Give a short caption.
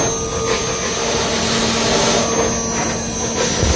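A faint steady hiss.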